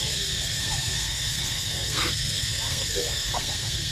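Steady, high insect drone with a low rumble of wind underneath, faint short wavering sounds in the background, and one brief louder sound about two seconds in.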